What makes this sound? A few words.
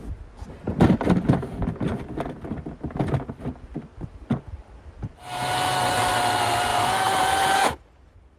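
chainsaw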